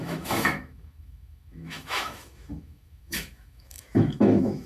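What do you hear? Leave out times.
Irregular wooden knocks and clunks on a workbench: a steel holdfast is struck down into the bench to clamp a board, and wooden blocks and tools are set down on the bench.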